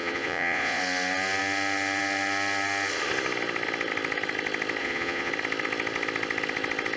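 Small two-stroke gas grass trimmer engine running soon after a cold start, slightly boggy. It dips right at the start and picks back up, then about three seconds in changes to a harsher, faster-pulsing note.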